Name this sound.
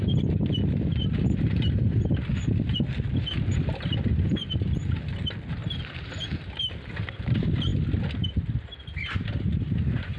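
bicycle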